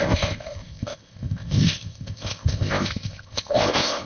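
An Asian elephant mud-bathing, scooping wet sand and mud with its trunk and flinging it over its body in irregular, noisy bursts.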